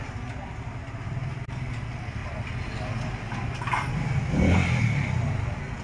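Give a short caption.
Steady hum of motor traffic in the background.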